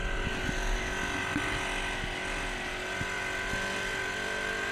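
Off-road four-wheeler's engine running steadily under load, with a constant high-pitched whine over it. One sharp knock about one and a half seconds in.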